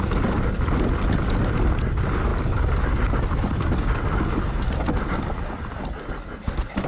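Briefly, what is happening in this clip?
Mountain bike riding fast down a dirt downhill trail: the tyres rolling over dirt and roots, the bike rattling and knocking over bumps, and wind rushing over the on-board camera's microphone.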